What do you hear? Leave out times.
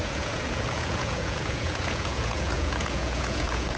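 Steady rain: an even hiss with many separate drops tapping close by, over a low rumble.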